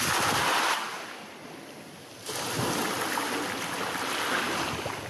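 Small waves breaking on a pebble beach: one wave breaks at the start and its hiss dies away over about two seconds, then a second wave washes up over the stones about two and a half seconds in. Near the end, wind buffets the microphone with low gusts.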